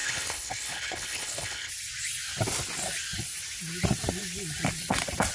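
A hand tool knocking and prying against the trunk of a Korean cork oak as its thick bark is stripped off, a few sharp knocks near the end, over a steady high hiss.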